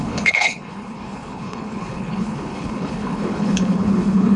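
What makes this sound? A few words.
jet aircraft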